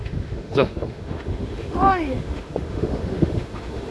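Wind buffeting the microphone, a steady low rumble, with a short spoken word about a second in and a rising-and-falling voice call about two seconds in.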